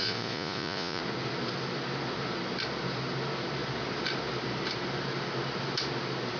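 Short, sharp clicks and taps of fingers fitting a part onto a desktop PC motherboard inside its metal case, about five in all and the loudest near the end, over a steady background hum.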